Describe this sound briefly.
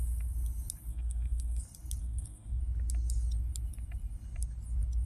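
Metal knitting needles clicking and tapping against each other in quick, irregular strokes as stitches are worked, over a steady low rumble.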